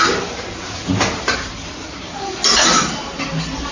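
Brass kitchen utensils knocking and clinking as they are handled and set down. The ring of a clank fades at the start, followed by a few lighter knocks about a second in and again near the three-second mark.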